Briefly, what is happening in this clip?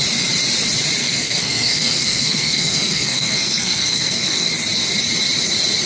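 Steady chorus of insects, a constant high-pitched drone at two pitches, with a few faint clicks.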